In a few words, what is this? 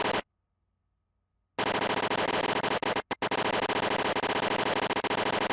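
noise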